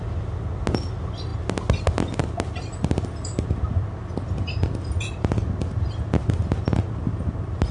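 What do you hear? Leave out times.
Wheels of a departing passenger train clicking and clacking irregularly over rail joints and points as it pulls away, over a low steady rumble.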